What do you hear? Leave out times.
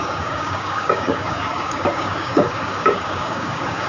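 Hot oil sizzling steadily around semolina cutlets frying in a pan, with a few short taps as a wooden spatula turns them.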